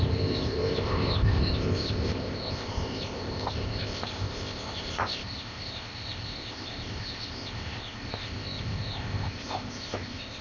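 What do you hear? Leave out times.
Chickens clucking, over insects calling.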